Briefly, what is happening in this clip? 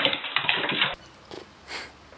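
Sounds from a white dog.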